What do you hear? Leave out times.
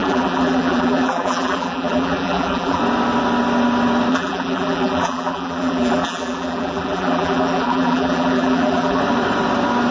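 Forklift hydraulics working a tyre-handling clamp attachment: a steady hum that cuts out and comes back several times as the controls are worked, with a few light knocks.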